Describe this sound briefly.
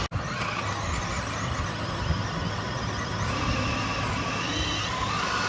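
Small electric motor and gearbox of an RC crawler whining in stop-and-go bursts.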